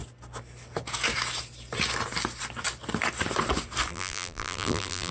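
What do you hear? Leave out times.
Plastic bubble wrap being crinkled and torn off a glass jar, with many irregular crackles and sharp clicks of handling.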